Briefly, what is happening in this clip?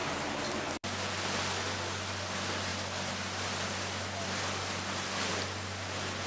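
Tour boat under way: its engine runs with a steady low hum under the rush of water past the hull and wind on the microphone.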